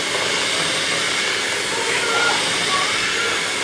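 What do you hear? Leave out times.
Electric hand mixer running steadily, its beaters whipping thick cream-cheese cheesecake batter in a metal pan.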